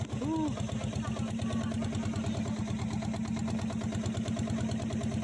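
Engine of a motorized outrigger boat (bangka) running steadily under way, with a fast, even pulsing beat.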